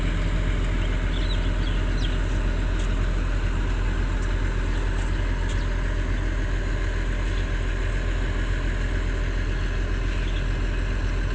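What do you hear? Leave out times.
Diesel engines of a Volvo EC210B long-reach excavator and a Hitachi ZX200 excavator running steadily at work.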